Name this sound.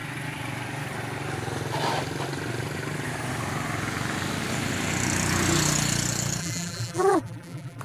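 chicken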